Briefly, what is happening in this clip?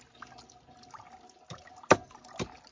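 A cleaver chopping stream snails on a wooden chopping block.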